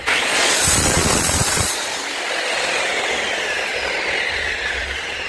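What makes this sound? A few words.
angle grinder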